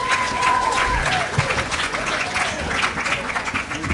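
Audience applauding and cheering: dense clapping throughout, with voices calling out over it.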